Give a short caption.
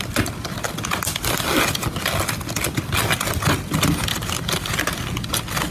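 Plastic strapping band strips being handled and woven, rubbing and clicking against each other as they are folded and pressed flat: faint, irregular crinkles and small clicks.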